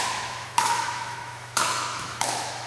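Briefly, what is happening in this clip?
A pickleball rally.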